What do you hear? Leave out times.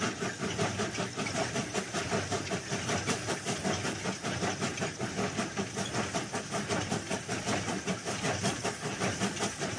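Engine of a heavy crawler track-laying machine running steadily, a dense, unchanging mechanical noise with a fast flutter.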